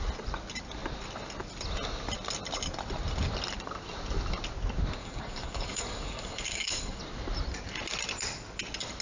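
Metal rope-access hardware, a descender and carabiners, clinking and rattling as it is handled on the rope, with a few scattered clicks and two short bursts of sharp clinks in the last third, the second near the end.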